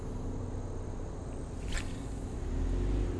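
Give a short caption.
A few sharp clicks and knocks from hands and fishing gear as a caught bass is unhooked and the spinning rod is taken up again, over a steady low outdoor background.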